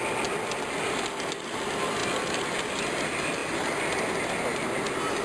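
G-scale model logging train rolling past on the track, its wheels clicking over the rails and its drive whirring steadily.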